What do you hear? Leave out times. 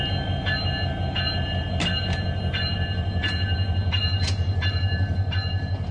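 Bangladesh Railway diesel locomotive moving slowly forward over the points.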